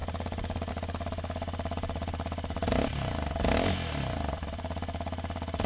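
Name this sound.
motorcycle engine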